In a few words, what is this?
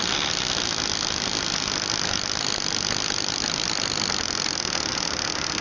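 sea ice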